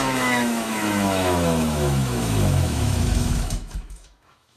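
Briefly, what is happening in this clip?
Snowmobile's two-stroke engine running at high revs.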